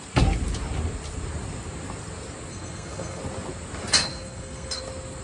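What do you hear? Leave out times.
Heavy canvas tent roof being pulled and handled over a metal tent frame.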